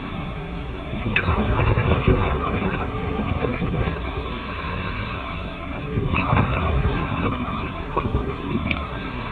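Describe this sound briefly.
Scuba regulator breathing underwater.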